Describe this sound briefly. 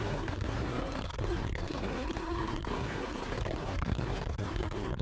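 Hughes OH-6 Cayuse helicopter running close by: loud, steady turbine whine over the beat of its rotor.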